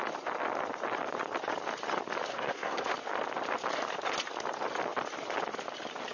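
Mountain bike riding fast over a dry dirt and gravel trail: the tyres crunch over stones and ruts and the bike rattles with a constant run of irregular clicks and knocks.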